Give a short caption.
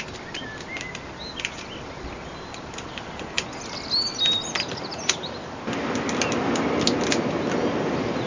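Scattered small clicks of steel side cutters snipping and handling 2 mm green polyurethane belt as the welded joint is trimmed, with birds chirping in the background.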